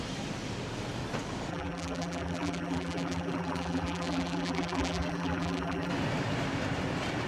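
Vintage passenger carriages of a steam-hauled train rolling past, their wheels running steadily over the track with a clickety-clack, and one sharp clack about a second in.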